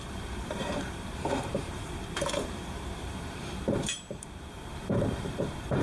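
Diced sweet potato pieces dropped by hand into a saucepan of water: about ten short, irregular splashes and knocks against the pan.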